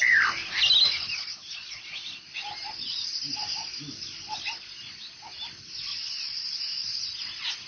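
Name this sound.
birds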